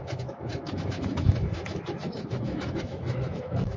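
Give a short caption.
Steel trowel scraping and tapping over a sand-mortar bed in quick repeated strokes, with birds cooing in the background.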